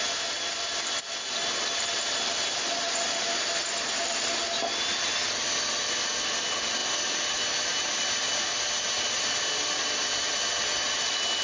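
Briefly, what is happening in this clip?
Two cordless drills running at once, their bits grinding into a grey masonry slab, with a steady motor whine.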